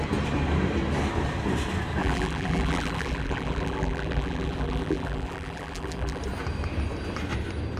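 Covered grain hopper cars of a freight train rolling past, their wheels clacking over the rail joints. The sound fades over the last few seconds as the final car goes by.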